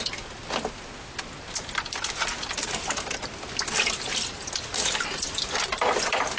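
Water dripping and splattering in irregular drops from an opened 3/4-inch PEX hot water line, with a few louder splashes. The water is cold water back-feeding through the drained hot line from leaking tub faucet valves upstairs.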